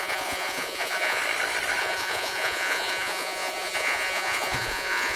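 Handheld rotary tool running at a steady speed, its bit grinding against a black 1/12-scale model motorcycle tyre: a steady high whine over a grinding noise.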